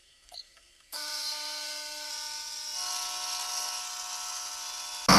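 Small CNC mill running: from about half a second in, a steady machine whine of several tones over a hiss, then near the end a sudden, much louder hissing as the 3 mm end mill starts cutting into the brass key blank, an easy cut.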